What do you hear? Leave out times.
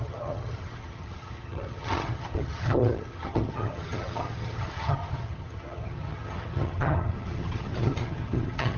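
Reproduction folding field bed's wooden frame being taken down and folded up: a run of wooden knocks and clunks from the rails and joints, starting after a quieter stretch.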